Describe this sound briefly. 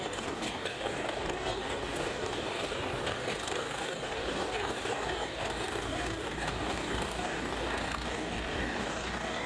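Colas Railfreight Class 37 diesel locomotive, with an English Electric 12CSVT V12 engine, working under power as a test train approaches, passes close by and draws away.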